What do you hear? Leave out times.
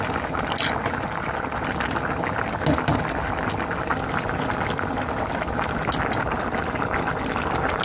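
Pot of thick spicy stew boiling hard, a steady bubbling.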